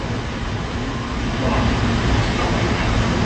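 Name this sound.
background noise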